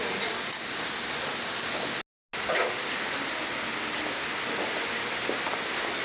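Steady hiss of tteokgalbi patties sizzling on a grill, with a sharp click about half a second in. The sound cuts out for a moment about two seconds in, then the sizzling carries on.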